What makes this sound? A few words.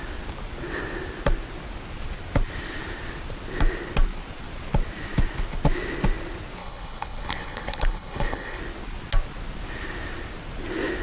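breathing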